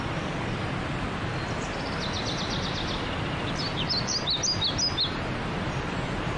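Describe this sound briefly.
Steady rush of a cascading mountain stream.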